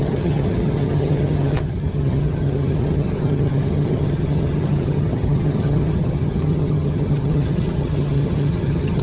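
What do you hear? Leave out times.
Steady low cabin rumble of an Embraer 190 airliner in flight, engine and airflow noise heard inside the cabin.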